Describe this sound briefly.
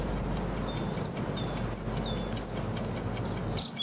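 Small birds chirping over a low background rumble.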